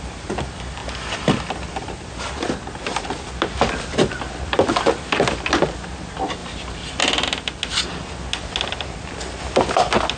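Irregular knocks and clicks of footsteps on the wooden stairs of an elevated box blind as a man climbs down them, with a short rustle a little past halfway and the sharpest knocks near the end.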